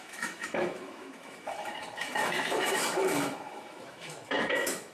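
Metal cutlery and crockery clinking and rattling in short bursts, loudest about three seconds in and again near the end, as a fork is fetched from among the kitchenware.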